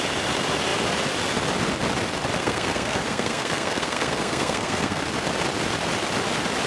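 HO-scale model freight train of boxcars rolling past close by: a steady, dense rattle of small metal wheels on the track.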